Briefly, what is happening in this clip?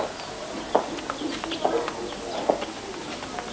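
Pigeons cooing and small birds chirping in the background.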